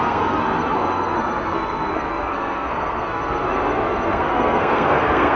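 Jet airliner engine noise on arrival: a steady rushing sound that eases a little midway and swells again near the end.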